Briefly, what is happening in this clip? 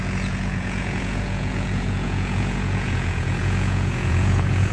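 A steady, low engine hum from a running motor.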